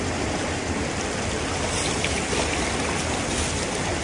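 Steady low wind rumble on the microphone over the faint, even rush of a small river flowing past.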